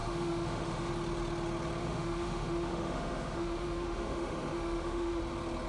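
Cummins diesel engine of a Case windrower running steadily, heard from inside the cab while the machine drives, with a strong steady whine over the engine drone. The engine is running on its freshly rebuilt and refitted VE injection pump.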